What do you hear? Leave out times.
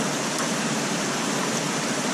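Steady rushing hiss throughout.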